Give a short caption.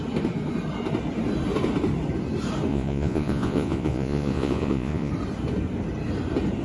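Fast BNSF double-stack container train passing close by: a loud, steady rumble of steel wheels on rail, with rapid, irregular clicking as the wheels cross rail joints.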